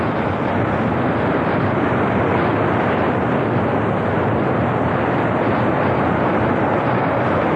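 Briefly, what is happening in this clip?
Sea surf washing on an old film soundtrack.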